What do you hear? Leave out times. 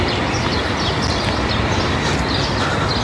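Small birds chirping over and over, over a steady low rumble of distant traffic: outdoor garden ambience.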